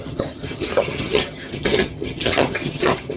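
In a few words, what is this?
stick in gourd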